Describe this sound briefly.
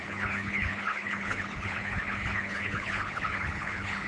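A large flock of white broiler chickens calling continuously in their shed: many short, overlapping high calls. A steady low hum runs underneath.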